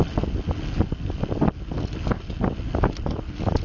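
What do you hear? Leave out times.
Wind buffeting the microphone of a handlebar-mounted camera on a moving bicycle, a constant loud rumble, with frequent sharp rattling clicks as the bike rolls over bumps in the path.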